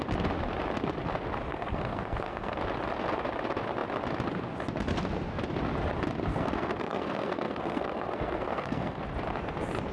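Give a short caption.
Aerial fireworks shells bursting in a dense, continuous barrage, the bangs running together with no pause.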